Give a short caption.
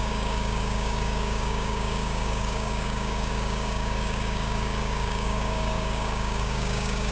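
The engine of an EGN EG360 mini skid steer running steadily.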